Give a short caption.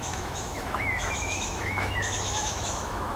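Birds calling at dusk: a run of short, high, chirping trills.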